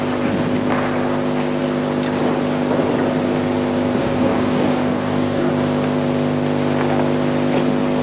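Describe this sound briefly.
Steady electrical hum with a buzzy stack of overtones, unchanging throughout, with only faint taps under it.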